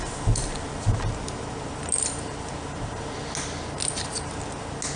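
Small mahogany wedges being scored with a utility knife and snapped in half by hand: a few faint, scattered clicks and scrapes.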